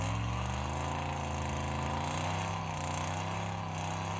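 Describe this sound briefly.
Car engine revving.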